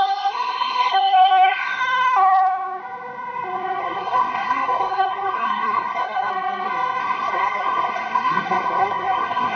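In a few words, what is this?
ambulance siren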